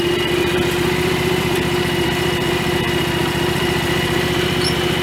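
John Deere X738 garden tractor engine idling steadily.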